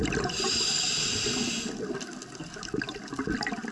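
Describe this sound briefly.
Scuba diver's breathing heard underwater through the regulator.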